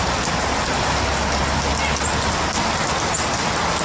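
Light rain falling: a steady hiss with scattered small drops ticking.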